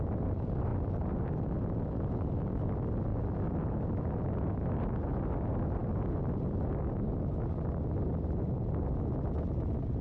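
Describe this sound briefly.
Kawasaki Vulcan 900's V-twin engine running steadily while the motorcycle is ridden along at a gentle pace.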